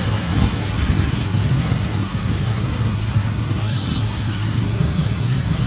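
Steady rushing outdoor noise with a low rumble underneath, and one brief high chirp a little over three and a half seconds in.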